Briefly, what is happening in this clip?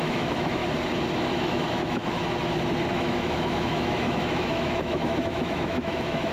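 Motorcycle-powered rail cart (a San Cipriano 'brujita') running along the railway track, a steady loud rattle and clatter of its wheels on the rails.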